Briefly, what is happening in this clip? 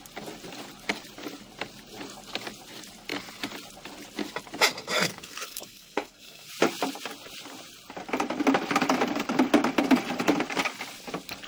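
Sewer inspection camera's push cable being pulled back out of the line through the cleanout: a steady stream of irregular clicks and knocks.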